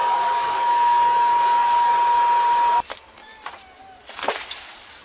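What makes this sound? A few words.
appliance motor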